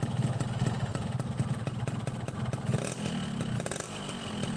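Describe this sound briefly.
Cold two-stroke motorcycle engine with an aftermarket Boban C33 exhaust idling.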